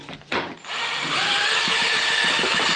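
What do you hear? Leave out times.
Electric drill with a paddle mixer stirring a tin of polyester gelcoat: a few knocks and a sharp click as it is set in the tin.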